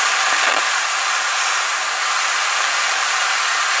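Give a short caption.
Gas blowtorch burning with a steady hiss as its flame heats a steel gun barrel.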